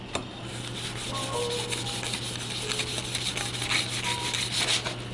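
Chef's knife sawing back and forth through the crisp baked crust and layered filling of a rolled pizza loaf on a wooden cutting board: a faint scratchy rasping with small crackles of the crust.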